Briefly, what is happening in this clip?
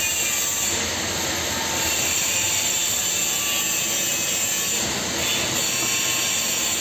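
Electric welding arc burning on a pipe fitting.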